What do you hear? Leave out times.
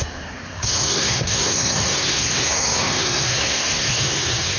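Compressed-air paint spray gun hissing as red paint goes onto a car sill.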